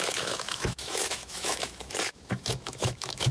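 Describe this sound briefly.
Hands squeezing and kneading slime, giving rapid trains of crackling pops and squelches.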